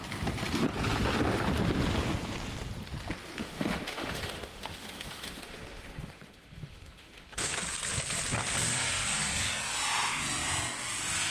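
A large tree falling: wood cracking and snapping and branches crashing for several seconds, dying away. About seven and a half seconds in, a cut to a steady rushing noise.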